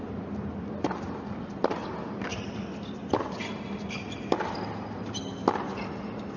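A tennis ball being hit back and forth in a doubles rally on a hard court: five sharp strikes of ball on racket and court, about a second apart, with short high squeaks between them over a steady arena hum.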